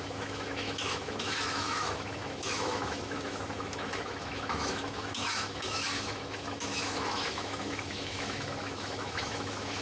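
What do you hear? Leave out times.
Metal spoon and flat metal spatula stirring a simmering fish curry in a metal karahi, with irregular scrapes and clinks against the pan. A steady low hum runs underneath.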